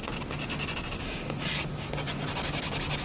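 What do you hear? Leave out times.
Soft graphite pencil scratching on drawing paper in quick repeated back-and-forth strokes, the side of the lead laying in shading.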